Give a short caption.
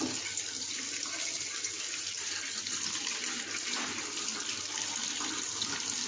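Cold tap water running onto boiled spaghetti in a perforated steel colander, a steady splashing rush as a hand tosses the strands; the pasta is being rinsed to stop it cooking.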